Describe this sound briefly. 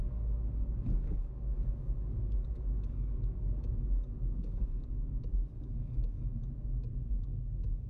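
Inside the cabin of a Seat Ibiza with a 1.6 TDI four-cylinder diesel on the move: a steady low rumble of engine and tyres on a wet road, with a faint engine drone that shifts in pitch as the car speeds up and changes gear.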